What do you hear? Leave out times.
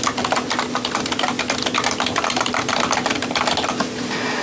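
Typing on a computer keyboard: quick runs of key clicks in bursts.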